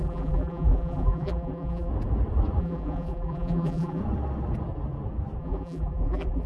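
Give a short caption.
Lorry engine and road noise while driving, a steady low rumble.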